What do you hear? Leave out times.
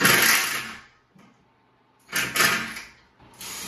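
Ryobi cordless drill driving screws through a door jamb into the framing: a few knocks.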